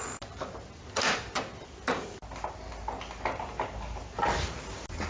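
Sharp clicks and knocks of a metal door lock and handle plate being fitted against an aluminium security door frame: three separate knocks, the loudest about a second in. Between them come faint small ticks of the screw and Phillips screwdriver.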